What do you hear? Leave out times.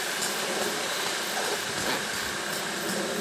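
Steady outdoor hiss.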